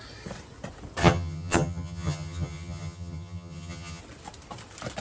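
Car door being unlatched and pulled open: two sharp clunks about half a second apart, then a few softer knocks as things are moved about inside the car.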